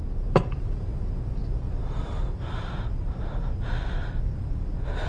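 A porcelain bowl set down on a wooden nightstand with one sharp clack, then a person drawing several heavy, gasping breaths.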